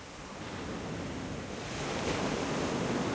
Felixstowe beach waves close shotgun 3min stereo reverb
A longer recording of waves breaking on Felixstowe Beach in Suffolk, England. Recorded using a mono shotgun mic, external pre-amp and Zoom H4. Recorded close to the water to try and capture the spray from the waves. Wind shield was used but a little bit of wind exists on the recording with a HPF used to minimise rumble. A little bit of stereo reverb has been added to give a bit of width to the mono recording.
Beach, England, Felixstowe, Field-Recording, nature, north-sea, Ocean, Sea, spray, Stereo, Suffolk, Summer, Water, Waves, wind